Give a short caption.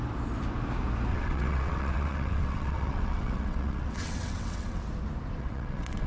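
A hungry long-haired tabby cat meowing.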